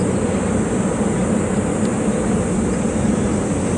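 Steady distant mechanical drone, heard from high above the water, with a constant high-pitched hiss over it.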